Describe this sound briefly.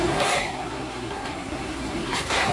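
Drilling rig floor machinery during pipe tripping. A mechanical whine rises and holds steady.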